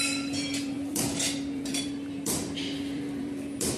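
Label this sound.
metal clanking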